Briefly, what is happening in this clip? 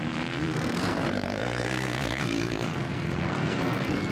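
Motocross dirt bikes racing past one after another, their engines revving up and down in pitch as the riders open and close the throttle through corners and jumps.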